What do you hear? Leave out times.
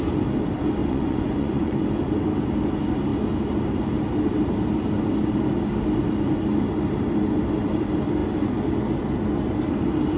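Steady cabin drone aboard a Boeing 737-9 MAX: a continuous low hum holding two steady pitches, with no spool-up or change in engine power.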